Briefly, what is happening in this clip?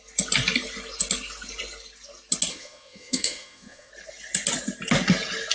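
Computer mouse clicks and keyboard key presses at an irregular pace.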